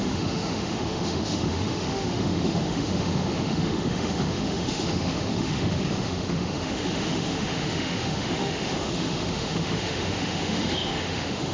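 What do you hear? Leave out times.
Interior ride noise of an R160B Siemens subway car running at speed: a steady rumble of steel wheels on the rails with occasional light clicks.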